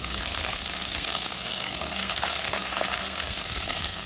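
Curry leaves, dals and cashews sizzling in hot oil in a stainless steel kadai, spitting with many small pops, while a metal ladle stirs and scrapes the pan.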